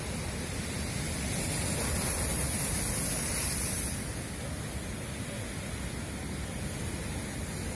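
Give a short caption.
Rough sea surf: foaming white water rushing steadily over the shore.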